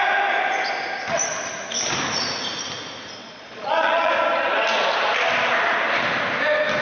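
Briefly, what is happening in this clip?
Basketball bouncing on a hardwood gym floor during play, with voices calling out over it. It echoes in a large hall.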